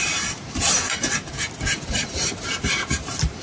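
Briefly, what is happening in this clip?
Hands rubbing and smoothing a glued paper image down onto card, pushing out towards the edges to spread the glue beneath and stick the edges down: faint, irregular papery rubbing with a few small clicks.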